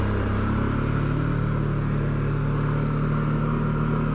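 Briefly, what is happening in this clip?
2021 Kawasaki Brute Force 750 ATV's V-twin engine running under way at a steady pitch.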